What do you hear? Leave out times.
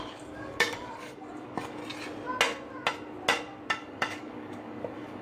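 Spoon knocking and scraping minced mutton off a plate into a stainless steel mixing bowl: about nine irregular sharp clicks and knocks over a steady low hum.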